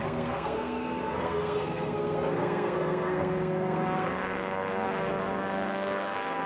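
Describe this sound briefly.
Twin radial piston engines and propellers of a vintage twin-engine airplane droning overhead during an aerobatic smoke display, the pitch sliding up and down as the plane moves through its manoeuvres.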